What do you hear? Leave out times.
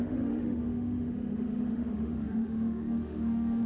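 ATV engine running at a fairly steady pitch while riding along a trail.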